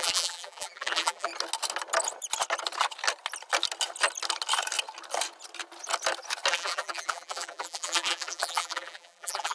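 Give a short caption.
A shovel scraping and knocking in a pickup truck bed as dirt, straw and junk are cleared out, with scattered heavy thumps.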